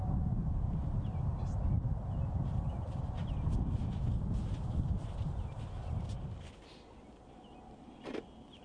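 Wind buffeting the microphone in an open field, a loud low rumble that drops away suddenly about two-thirds of the way through. Near the end come a couple of short knocks.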